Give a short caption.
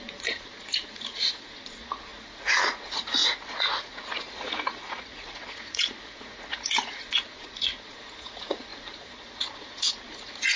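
Close-miked eating: chewing and wet mouth clicks and smacks at an uneven pace as rice and curry are eaten by hand, along with fingers mixing rice and curry on the plate.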